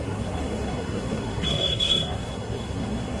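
Street traffic noise with a vehicle horn honking twice in quick succession about one and a half seconds in.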